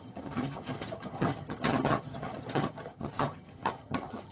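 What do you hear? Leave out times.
Irregular clicks, knocks and rustles of the camera being handled and moved about, with no engine running.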